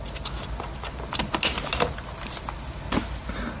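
Sharp plastic clicks and taps from the controls of a Panasonic P2 camcorder as it is switched on: a cluster of clicks about one and a half seconds in, the loudest of them then, and one more near three seconds, over faint room tone.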